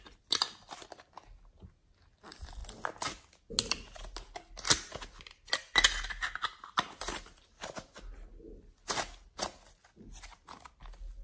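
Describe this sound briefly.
Slime and modelling clay being handled: thin plastic molds clicking and crackling as the clay is pressed out of them, and slime being stretched and squished.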